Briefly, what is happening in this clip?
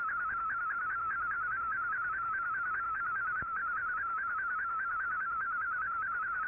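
Shortwave MFSK picture transmission from the Shortwave Radiogram, demodulated by an Icom IC-R8600 receiver: a steady data tone with a fast, even flutter, as an image is being sent.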